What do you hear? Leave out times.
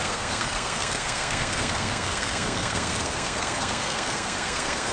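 Steady, even rain hiss, falling on hard wet surfaces.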